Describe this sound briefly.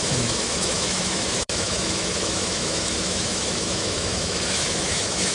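Tomato and onion masala frying with a steady sizzle in an aluminium kadai over a portable gas stove, being stirred with a metal slotted spatula.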